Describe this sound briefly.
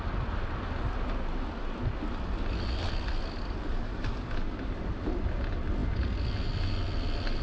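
Cars passing on a road heard from a moving bicycle, over a constant low wind rumble on the microphone.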